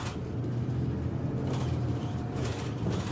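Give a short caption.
Inside a moving city bus.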